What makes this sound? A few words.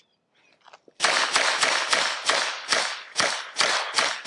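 pistol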